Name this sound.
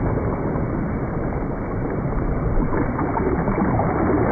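ocean waves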